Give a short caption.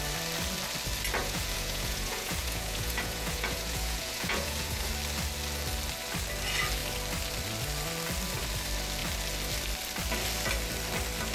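Beef strips sizzling in oil on a Blackstone flat-top griddle while metal spatulas toss them.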